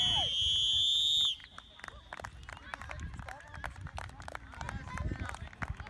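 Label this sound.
whistle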